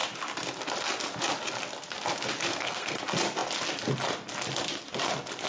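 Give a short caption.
Clear plastic wrapping on a trading card pack crinkling and crackling as it is handled and pulled open. The crackles come in an irregular run.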